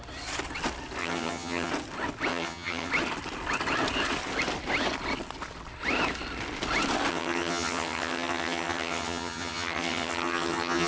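Hosim X08 brushless 4x4 RC truck driving at high throttle: the brushless motor whines, rising and falling in pitch with the throttle, over the noise of the tyres scrabbling on the ground. It is loudest in the second half.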